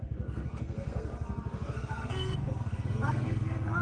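A vehicle's engine running with an even low pulse, growing louder and steadier about two seconds in, with people's voices over it.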